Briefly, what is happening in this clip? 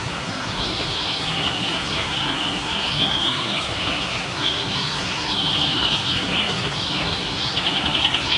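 Shallow river flowing over stones with a steady rush, while birds call over it in repeated bursts of quick trills and chirps.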